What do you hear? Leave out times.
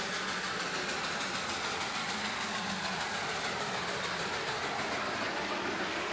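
Darjeeling Himalayan Railway B-class steam tank locomotive working past at close range, a steady mix of exhaust beats and escaping steam with its carriages rolling along behind.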